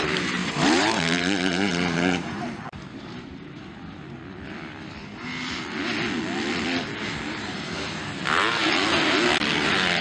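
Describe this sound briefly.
250cc motocross bikes racing, their engines revving up and down repeatedly as riders work the throttle over jumps.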